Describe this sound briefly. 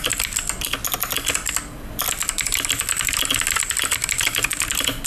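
Continuous fast typing on a TMKB T63 mechanical keyboard fitted with TMKB Blue clicky switches: a dense, obnoxiously loud clatter of clicks, not ringy.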